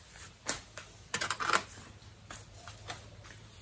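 Terracotta plant pots being handled and moved among potted plants: a few light knocks and clicks, with a short burst of rustling about one and a half seconds in.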